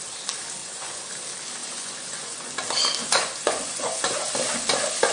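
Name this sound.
frying food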